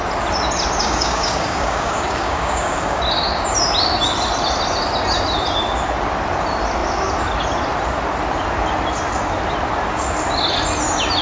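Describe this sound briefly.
Small songbirds giving short, high-pitched calls again and again, some in quick rattling runs, over a steady outdoor background noise.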